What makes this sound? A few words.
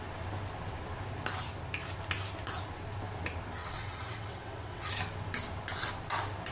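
spoon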